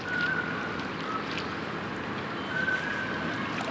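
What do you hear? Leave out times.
Harbour waterside ambience.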